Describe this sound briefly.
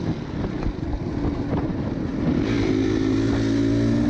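Dirt bike engine heard from on the bike while riding, its revs climbing and falling with the throttle.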